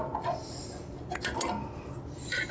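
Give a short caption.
Irregular metal clinks, taps and light scrapes of hand tools and the steel blade guide parts of an old bandsaw being handled and adjusted.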